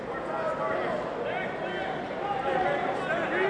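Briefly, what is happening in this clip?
Crowd of spectators in a gym, many voices shouting and calling out over one another.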